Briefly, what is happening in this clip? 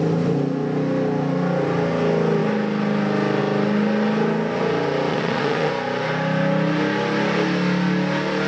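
Chevy 383 stroker small-block V8 with MSD Atomic EFI pulling a wide-open-throttle sweep under load on an engine dynamometer.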